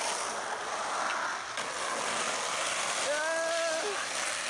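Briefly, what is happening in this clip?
Skateboard wheels rolling on rough asphalt, building as riders pass.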